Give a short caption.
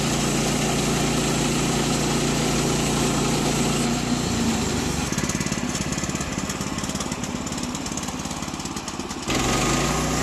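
Small gasoline engine of a Norwood PM14 portable bandsaw mill running steadily under load while its band blade saws through a wooden cant.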